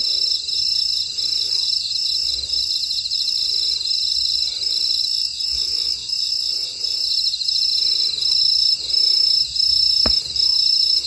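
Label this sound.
cat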